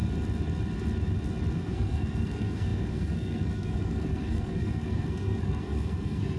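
Jet airliner's engines heard from inside the passenger cabin as the plane rolls on the ground: a loud, steady low rumble with several steady whining tones above it.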